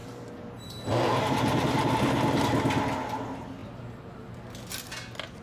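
Restored vintage wiring harness taping machine starting up about a second in. Its rotating tape head and geared conveyor run at full speed with a fast, even mechanical rattle, then die away three to four seconds in, and a few light clicks follow.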